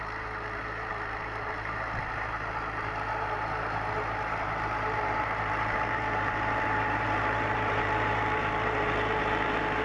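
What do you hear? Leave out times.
NH Dabang 85 tractor's diesel engine running steadily under load as it pulls a disc harrow through the soil, growing louder as the tractor approaches.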